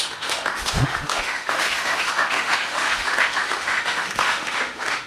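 Audience applause: many hands clapping together, fading out near the end.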